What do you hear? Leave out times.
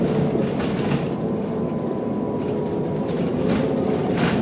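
A 2016 Gillig Advantage low-floor diesel bus with a Cummins ISL9 engine is heard from on board.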